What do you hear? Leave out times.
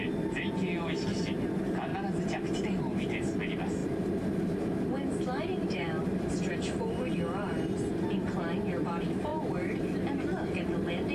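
Steady cabin drone of a Boeing 767-300 taxiing, its engines at low thrust, heard inside the cabin from a window seat over the wing, with a voice talking over it.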